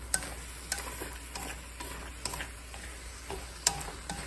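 Bitter melon and egg being stir-fried in a wok: a faint steady sizzle under irregular clicks and scrapes of wooden chopsticks tossing the food against the pan.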